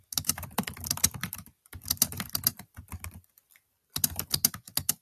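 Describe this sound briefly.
Typing on a computer keyboard: runs of quick keystrokes broken by several short pauses.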